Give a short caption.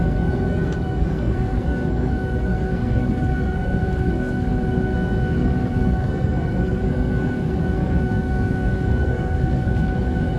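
Cabin noise of a Boeing 737-700 taxiing, heard inside the cabin over the wing: its CFM56-7B engines' steady whine at taxi power over a low rumble.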